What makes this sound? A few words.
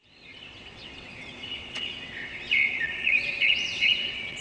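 bird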